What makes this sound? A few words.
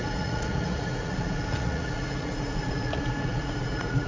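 slide-out motor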